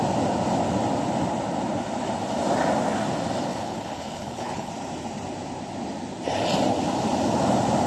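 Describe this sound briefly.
Ocean surf breaking and washing up a sandy beach, a steady rushing that swells and eases with the waves, with wind blowing on the microphone.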